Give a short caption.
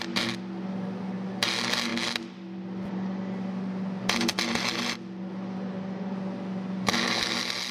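Arc welder spot-welding a bolt onto a broken-off bolt stub.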